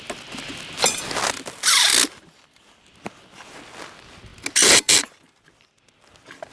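Cordless DeWalt drill-driver whirring in short bursts as it drives the mounting screws of a propane regulator, with clicks and scrapes of handling between. The loudest are two quick bursts about five seconds in.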